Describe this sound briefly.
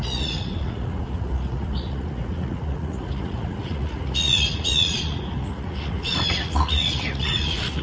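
Bird calls.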